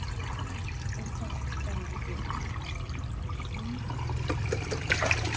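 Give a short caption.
Water trickling steadily.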